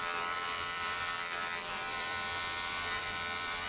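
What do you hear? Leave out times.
Electric hair clipper with a number two guard, buzzing steadily at an even pitch as it cuts hair on the side of the head.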